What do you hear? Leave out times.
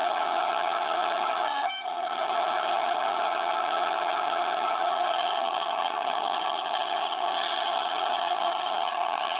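OO gauge model diesel train running on the layout: a steady drone from the running train.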